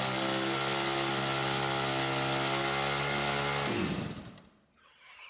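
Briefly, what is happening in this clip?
TBM-RCS SV 100cc opposed-twin gasoline engine turning a propeller at a steady speed on a test stand.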